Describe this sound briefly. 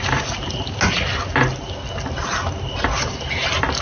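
A spatula stirring cooked chicken pieces and sliced onions in a frying pan: faint scattered clicks and soft wet sounds.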